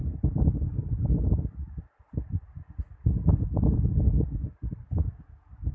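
Uneven low rumbling noise on the microphone, coming in gusts with brief dips, like air buffeting the mic.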